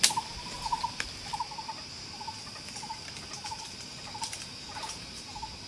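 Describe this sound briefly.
Outdoor animal ambience.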